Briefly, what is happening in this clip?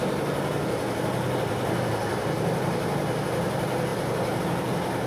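A steady engine hum that keeps going without a break.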